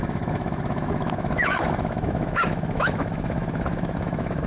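Small outboard motor idling steadily. About halfway through come three short calls that fall in pitch; the first is the longest.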